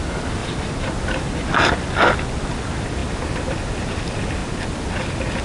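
Mostly quiet, with two brief, faint scraping rustles a little past one and a half seconds in: gloved hands working a hydraulic hose fitting onto the backhoe control valve.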